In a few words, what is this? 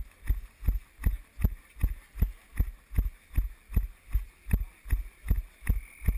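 footsteps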